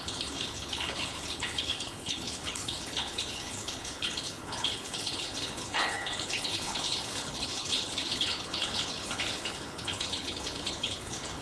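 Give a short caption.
Fish frying in hot oil in a wok: a steady sizzle with dense crackling.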